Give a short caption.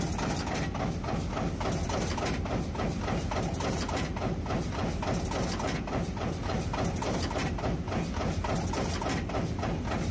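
Burr Oak FP3 100-ton fin press running at production speed.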